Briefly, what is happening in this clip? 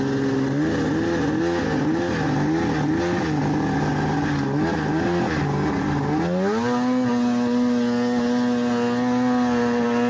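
Polaris two-stroke snowmobile engine revving up and down over and over as the throttle is worked.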